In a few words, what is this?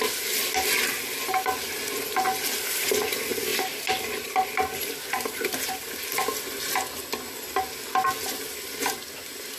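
frying food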